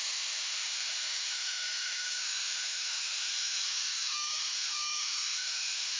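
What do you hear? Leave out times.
Doliz BA730 4-inch angle grinder with an abrasive cutting wheel cutting through an 8 mm steel rod.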